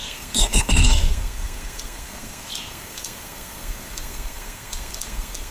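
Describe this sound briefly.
Scattered computer mouse clicks and keyboard taps.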